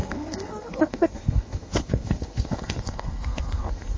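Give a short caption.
Chickens feeding right at the microphone, their beaks giving many sharp pecking taps and knocks.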